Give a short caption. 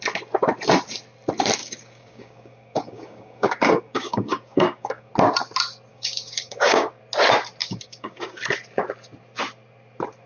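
Plastic shrink wrap and foil packaging of a Triple Threads baseball card box crinkling and tearing as the box is unwrapped by hand: irregular bursts of crackle and rustle, over a faint steady hum.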